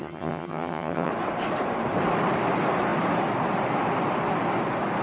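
Steady rushing noise of a motor launch under way: engine and water wash blended into an even drone.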